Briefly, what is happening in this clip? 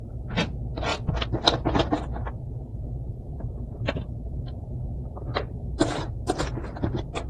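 Jigsaw puzzle pieces being handled.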